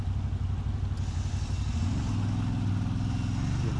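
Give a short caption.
ATV engine running at low revs under light throttle while the quad is winched up a steep muddy slope.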